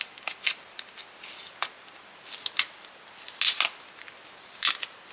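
Thin clear plastic wrap crackling in scattered short crinkles as it is peeled off the back of a smartphone, the loudest crackle about two-thirds of the way in and another near the end.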